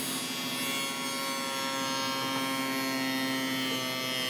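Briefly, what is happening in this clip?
Electric woodworking power tool running with a steady motor hum while it works wood, with a rasping, rubbing noise over the hum.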